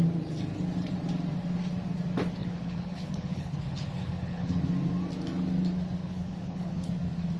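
A steady low mechanical hum, with a few light clicks and one sharper click about two seconds in.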